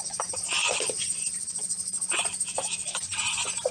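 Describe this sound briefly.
Cream sloshing and knocking inside a closed crème fraîche pot that is shaken hard and fast by hand, churning it toward butter. A steady high-pitched hiss runs behind it.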